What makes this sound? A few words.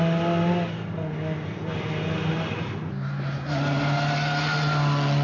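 rally car engine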